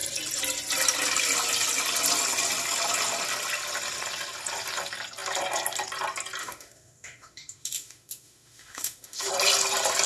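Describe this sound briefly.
Milk poured from a plastic packet into an aluminium pot, a steady splashing stream of liquid. There are two pours.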